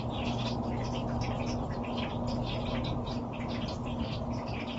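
Electric pet water fountain running: a steady low pump hum with water trickling and dripping, irregular small drips several times a second.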